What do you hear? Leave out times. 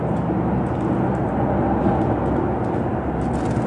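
Steady low outdoor hum from traffic or machinery, with a couple of faint brief ticks.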